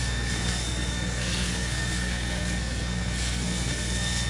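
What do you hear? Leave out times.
Fire engine's motor running steadily to drive its water pump while a hose jet sprays.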